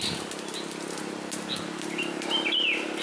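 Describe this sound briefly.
Dry crackling and crinkling of a charred banana skin being peeled by hand, in irregular clusters of sharp clicks. Short chirps sound now and then, and a steady low hum runs underneath.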